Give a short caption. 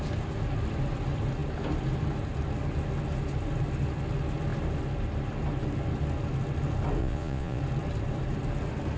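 Beef simmering in tare sauce in a small pan on a gas burner, bubbling and sizzling steadily over a steady low hum, with a few faint clicks.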